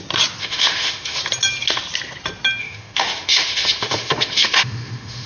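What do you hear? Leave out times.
Wooden chopsticks clicking and scraping against a paper takeaway bowl and a plate as noodles and lettuce are lifted across.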